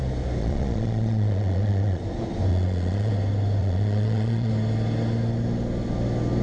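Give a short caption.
In-car sound of a race car's engine running at low revs on light throttle, its pitch drifting gently up and down with speed over steady road and wind noise.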